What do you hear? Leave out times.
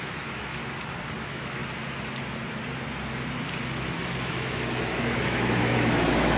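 Steady rain, with a motor vehicle growing louder as it passes on the wet road.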